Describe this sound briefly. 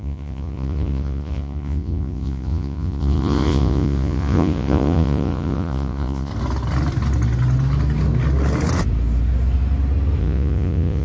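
Car engine revving hard while its rear tyres spin and the car slides around in a burnout, the pitch climbing and falling in repeated sweeps.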